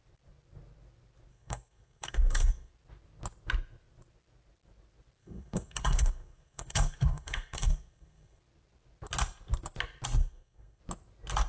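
Computer keyboard keys pressed in irregular clusters of sharp clicks, starting about one and a half seconds in, with short pauses between the groups.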